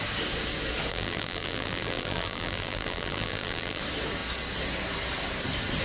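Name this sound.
putty knife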